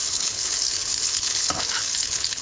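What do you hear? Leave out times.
Semolina-and-poppy-seed-coated rohu fish sizzling steadily in oil in a nonstick frying pan on low flame.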